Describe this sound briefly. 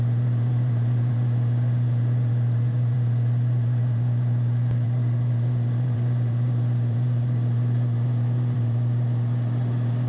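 Steady drone inside an airliner cabin in flight: engine and airflow noise heard through the fuselage, a strong low hum with a fainter higher tone over an even rush.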